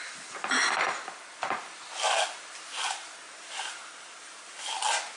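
Hairbrush drawn through curled, hairsprayed hair to brush out the curls: several short brushing strokes, roughly one a second.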